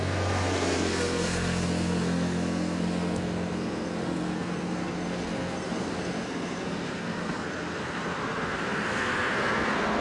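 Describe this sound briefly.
Road traffic passing on the roadway beside the footpath: three vehicles go by, each swelling and fading as a swish of tyres.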